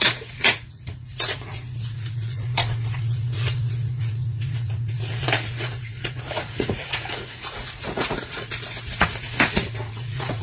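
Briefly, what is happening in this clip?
Many scattered light clicks and taps over a steady low hum.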